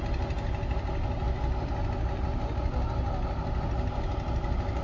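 Diesel engine of a Demag AC 200-1 mobile crane idling steadily.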